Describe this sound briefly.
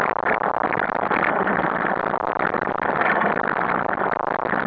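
Steady rolling noise of a dog-drawn rig's tyres on a sandy dirt track.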